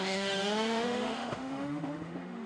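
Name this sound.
race car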